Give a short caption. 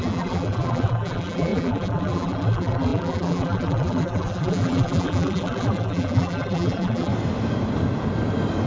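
A BNSF train rolling steadily past: continuous rumble of wheels on rail under a low, even drone, with faint high wheel squeals at times.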